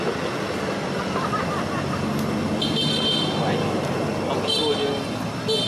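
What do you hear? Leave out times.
Steady outdoor background of traffic hum and distant voices, growing a little louder.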